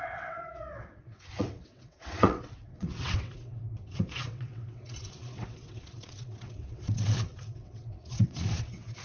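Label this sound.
knife chopping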